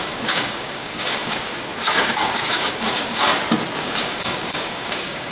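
Felt-tip marker pen writing on paper: faint, short scratchy strokes coming in quick groups as the words are written.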